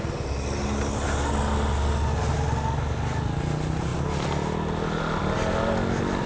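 Italika Z150 motorcycle engine running at low revs as the bike pulls away from a standstill and rolls onto the road, its pitch nearly steady with slight rises.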